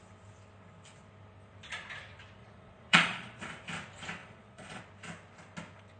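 A sharp knock about two and a half seconds in, followed by a run of lighter knocks and clicks, over a faint steady hum: cookware and utensils being handled on a kitchen counter and stovetop.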